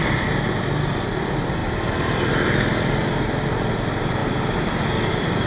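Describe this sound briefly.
Road traffic noise heard from a moving scooter: a steady rush of engines and tyres.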